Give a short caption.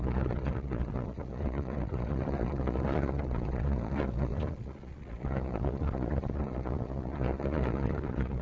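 Strong wind buffeting the microphone, over heavy storm surf breaking against a sea wall.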